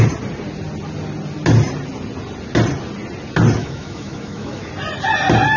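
Cleaver chopping raw chicken on a wooden log chopping block: five sharp, irregularly spaced chops, the loudest sounds. About four and a half seconds in, a rooster starts a long, steady crow.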